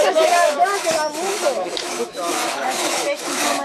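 Two-man crosscut saw cutting through a log on a wooden sawhorse, pulled back and forth in an even rhythm of about two to three rasping strokes a second.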